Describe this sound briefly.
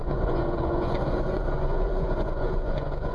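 Tractor engine running steadily, heard from inside the cab, heavy in the bass.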